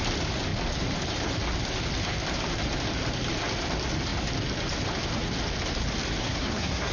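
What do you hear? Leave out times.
Small hail mixed with heavy rain pelting a parked car's body and the pavement: a dense, steady patter of many tiny impacts.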